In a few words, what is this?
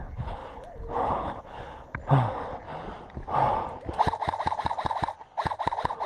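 airsoft gun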